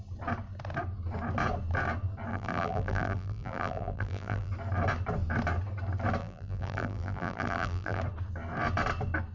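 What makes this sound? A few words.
breathing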